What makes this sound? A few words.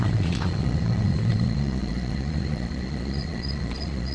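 cricket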